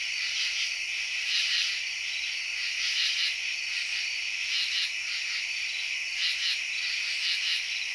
Tanglewood Ln, Cincinnati, OH, USA - Urban Katydids
Midnight orthopteran chorus and neighborhood sounds